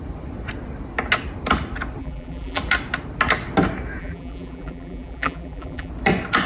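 Ratchet wrench on the square-headed band adjusting screw of a Chrysler 727 transmission, clicking in short irregular bursts as the screw is backed out to set the first-and-reverse band two turns off 72 inch pounds. The two loudest clicks come close together about six seconds in.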